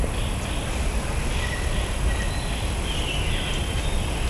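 Steady low rumble of outdoor background noise, with faint short high-pitched chirps or squeaks scattered over it.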